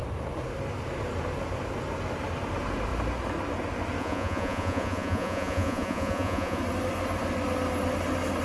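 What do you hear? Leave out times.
Shantui crawler bulldozer's diesel engine running steadily under load as it pushes dirt.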